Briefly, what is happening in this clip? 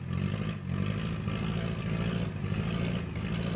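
Suzuki Jimny engine revving hard under load while the 4x4 sits stuck in deep mud, the revs rising and falling unevenly.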